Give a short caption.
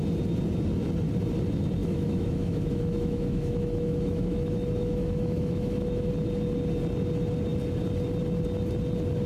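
Jet airliner cabin noise in flight: a loud, even roar of engines and airflow.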